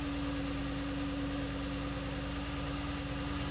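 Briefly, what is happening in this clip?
Porsche Cayenne S 4.8L V8 idling just after starting.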